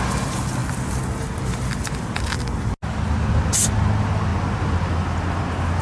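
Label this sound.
ambient rumble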